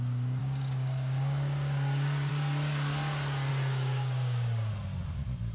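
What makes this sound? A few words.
engine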